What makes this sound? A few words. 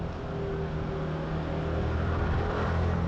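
motor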